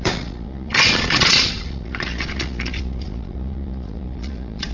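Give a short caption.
A deck of tarot cards shuffled by hand.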